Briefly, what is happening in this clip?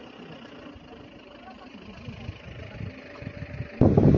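Wind buffeting the phone's microphone.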